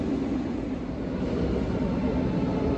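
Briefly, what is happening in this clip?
Lisbon Metro train running along an underground platform: a loud, steady rumble of wheels and traction motors.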